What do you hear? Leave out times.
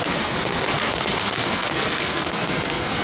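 Steady rain falling on a nylon poncho strung overhead as a tarp, with many individual drops ticking on the fabric.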